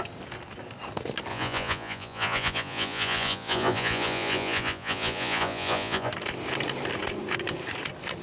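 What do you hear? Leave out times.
Hand-operated come-along (ratchet cable puller) being cranked, its ratchet giving runs of sharp metallic clicks with brief pauses as it takes up tension to stretch woven wire fencing.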